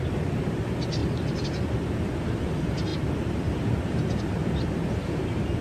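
Steady rush of water from a waterfall, a constant heavy hiss strongest in the low range, with a few short high chirps scattered through it.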